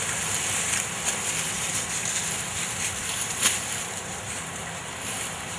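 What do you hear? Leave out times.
Dry leaves rustling and crackling under Harris's hawks and a kneeling falconer as the hawks hold down a killed rabbit.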